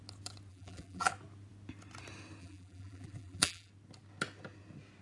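Light plastic clicks and taps of a Flair Inky fountain pen being put back together by hand, a few scattered clicks with the sharpest about three and a half seconds in and a faint rustle in between.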